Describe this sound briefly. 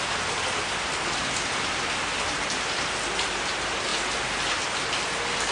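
Steady heavy rain with scattered close drop ticks.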